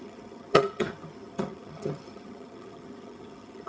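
A handful of short, sharp knocks as a blender pitcher and spatula bump against a glass jar while thick almond butter is scraped out. The loudest comes just under a second in, and another comes near the end as the pitcher is lifted away.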